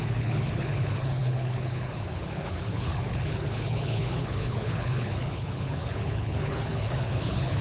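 A field of semi late model dirt-track race cars racing around the oval, their V8 engines making a loud, steady drone.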